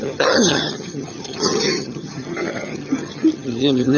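Sheep bleating amid people's voices, with a wavering call near the end. A loud, sudden harsh burst about half a second in.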